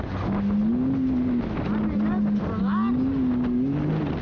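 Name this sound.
UTV engine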